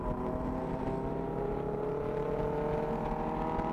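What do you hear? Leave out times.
Kawasaki motorcycle engine with an aftermarket exhaust running under way, its pitch rising slowly and steadily as the bike accelerates, with wind rumble underneath.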